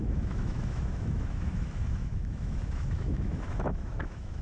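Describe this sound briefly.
Heavy wind buffeting on a GoPro's microphone during a downhill ski run, with the hiss of skis scraping and carving on packed snow swelling and fading through each turn.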